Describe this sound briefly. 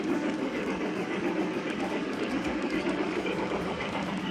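Model Mikado steam locomotive and passenger train running along shelf track, close up: a steady rolling rumble with rapid fine clicking of the wheels over the rail joints.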